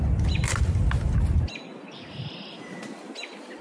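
Old rusty hand pruners snipping through thick Limelight hydrangea stems: a sharp snap about two-thirds of a second in, a smaller click just after, and a faint one near the end. Wind rumbles on the microphone for the first second and a half.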